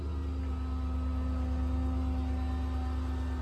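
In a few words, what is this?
truck engine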